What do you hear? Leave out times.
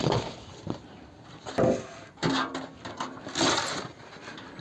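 Polystyrene foam packing end caps being pulled off a steel mid-tower PC case: foam rubbing, scraping and squeaking against the case, with light knocks, in several short bursts.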